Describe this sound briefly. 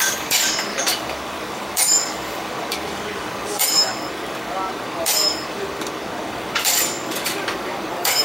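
Hammer blows on a handled top tool set on a red-hot axe head on the anvil.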